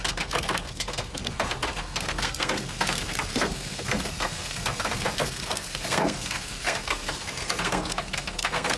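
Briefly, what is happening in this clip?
Hailstones pelting a vehicle's roof and hood, heard from inside the cab: a loud, dense, continuous clatter of hard impacts.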